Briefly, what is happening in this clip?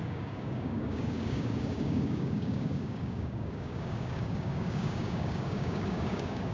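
Steady low rumble of a Boeing 777-200ER's jet engines as the airliner descends to land, mixed with wind buffeting the microphone.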